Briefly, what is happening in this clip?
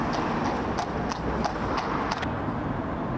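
Open-top double-deck bus running, heard from its open top deck, with traffic noise around.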